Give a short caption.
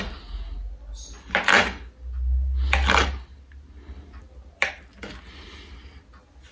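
Kitchen knife chopping down through firm tapioca-and-cheese dough onto a glass cutting board.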